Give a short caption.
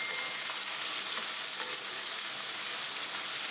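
Chopped onions and green chillies sizzling steadily in hot oil in a steel kadai, stirred with a spatula.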